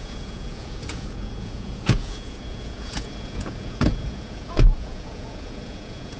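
Four short knocks and clunks in a car over a low steady background, the last and loudest a deep thump about five seconds in.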